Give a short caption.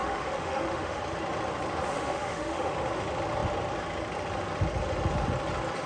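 Steel roller coaster chain lift (Magnum XL-200) hauling a loaded train up the lift hill: a steady mechanical rumble and clatter from the chain and track.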